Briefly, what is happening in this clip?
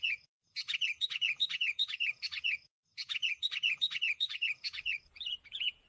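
Sooty-headed bulbuls (kutilang) chattering noisily in a bird-luring call recording.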